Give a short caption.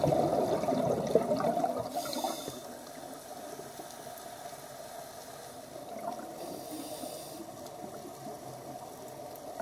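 Underwater ambience picked up through a camera housing on a scuba dive: a faint steady rushing hiss.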